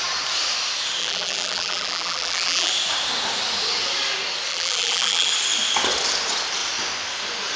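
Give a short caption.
Several Tamiya TT-01 electric RC touring cars racing, their motors whining up and down in pitch as they accelerate and slow, with a few sharp knocks.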